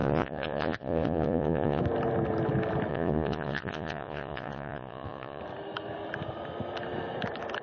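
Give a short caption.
Electric dirt bike's motor whine, rising in pitch as the bike speeds up, holding.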